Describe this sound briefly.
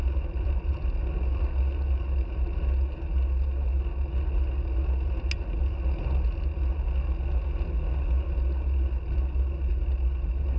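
Steady, heavy wind rumble on a handlebar-mounted camera's microphone as a road bike rides along at speed, mixed with tyre and road noise.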